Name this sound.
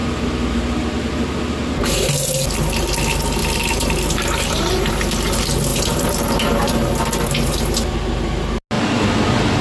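water tap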